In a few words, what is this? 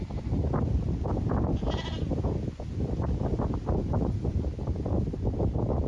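sheep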